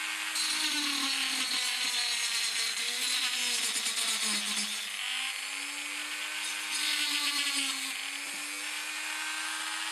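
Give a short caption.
Dremel rotary tool with a small cut-off disc cutting through the plastic of a model wagon's bolster. The motor whine sags in pitch several times as the disc bites into the plastic and picks up again as it eases off, with a gritty cutting hiss over it. The disc partly melts the plastic as it cuts.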